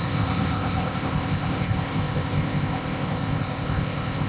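Steady, unchanging low mechanical hum with a faint high whine above it, like a fan or motor running in the kitchen.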